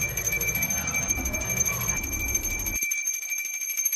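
Hand-held puja bell rung continuously, its clapper striking many times a second, giving a steady high ringing.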